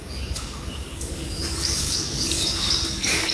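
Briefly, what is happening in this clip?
Small birds chirping outdoors.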